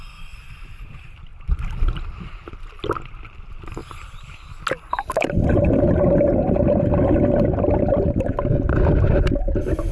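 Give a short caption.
Scuba diver breathing underwater through a regulator.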